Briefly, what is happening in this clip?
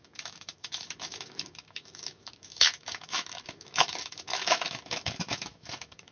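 Foil hockey card pack wrapper crinkling and tearing, with cards rustling and clicking as they are handled.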